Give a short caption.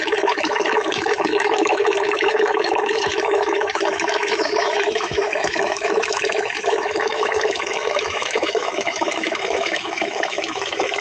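Water running steadily from a small spring, starting suddenly and growing gradually fainter.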